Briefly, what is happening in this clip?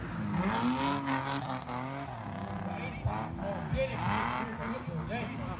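A drift car's engine revving hard.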